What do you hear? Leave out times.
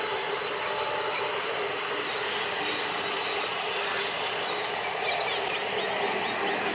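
Steady high-pitched drone of insects such as crickets or cicadas in open countryside.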